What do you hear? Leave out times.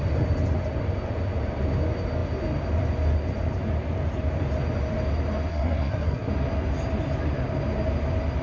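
Interior of a low-floor electric city bus driving at steady speed: a constant low road rumble with a steady whine over it, and no engine note.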